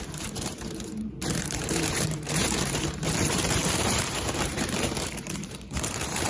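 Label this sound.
plastic bag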